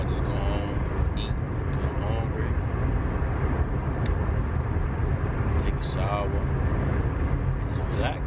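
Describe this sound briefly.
Steady low engine and road rumble heard from inside a moving vehicle's cabin.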